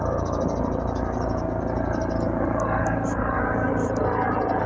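A distant helicopter flying over, heard as a low steady drone, with high rapid chirping trills running over it.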